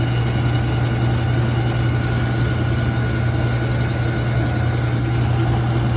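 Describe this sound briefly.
Whirlpool top-load washer with an agitator running, a steady loud motor hum with a grinding, rattling drone, which the owner suspects comes from the pump.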